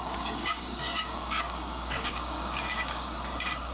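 Pacific cod fillets frying in olive oil in a cast-iron skillet, a steady sizzle, with a series of short sharp clicks and taps of metal tongs against the pan.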